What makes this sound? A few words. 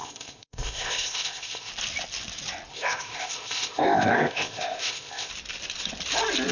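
dog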